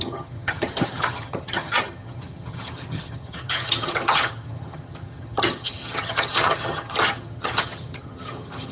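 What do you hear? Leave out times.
Papers and small objects being handled and set aside: scattered rustles, taps and light knocks.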